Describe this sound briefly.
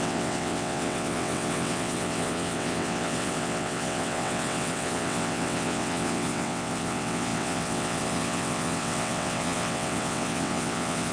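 Grumman TBM Avenger's Wright R-2600 fourteen-cylinder radial engine idling steadily with the propeller turning.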